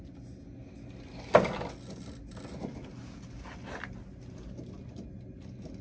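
Scale RC crawler truck knocking against rocks as it comes down off a ledge: one sharp knock about one and a half seconds in, then two lighter knocks, over a faint steady background.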